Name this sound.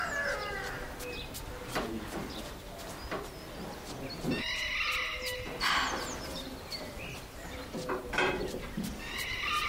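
rooster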